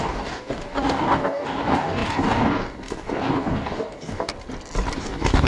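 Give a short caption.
Mountain bike riding fast down a dirt trail, heard from a camera on the rider: a dense run of rattles and knocks as the bike bounces over ruts and roots, over a rumbling rush of tyres on dirt.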